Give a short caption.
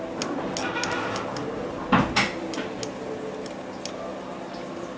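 Multimeter probe tips clicking against a component's metal terminals on a circuit board: about a dozen light, irregular ticks.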